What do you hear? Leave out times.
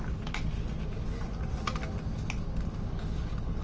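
A sheet of paper being folded and creased by hand, with scattered crackles and rustles.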